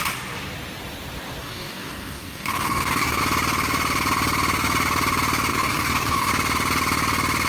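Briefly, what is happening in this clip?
Pump of a chassis-straightening bench's hydraulic pulling tower running with a rapid, even chatter as the chain pulls on the car's damaged front apron leg.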